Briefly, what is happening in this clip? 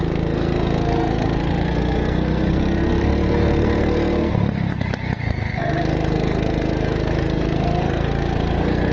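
Go-kart engine running close to the camera, its pitch rising and falling as the throttle opens on the straights and eases off for the corners, with several brief drops.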